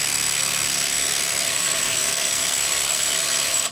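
Hercules HCB81B brushless impact driver hammering continuously under full load against a torque dyno, a steady rattling hammer with a thin high whine. It cuts off suddenly near the end, when the impact socket adapter snaps.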